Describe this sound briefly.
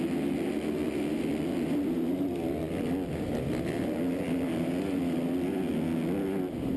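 Four-stroke motocross bike engine at hard throttle, its pitch rising and falling through gear changes, heard up close from the rider's helmet.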